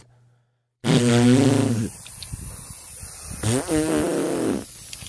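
Two low vocal sounds with falling pitch, the second about half a second in, then the steady hiss of an aerosol spray-paint can spraying, broken by a short excited 'yeah!' and hissing again near the end.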